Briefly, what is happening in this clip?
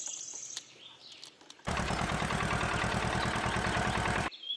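Bird chirps over a soft background.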